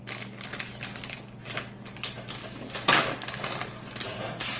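Plastic bait package crinkling and crackling as it is handled and pulled open, in irregular bursts, loudest about two and a half seconds in.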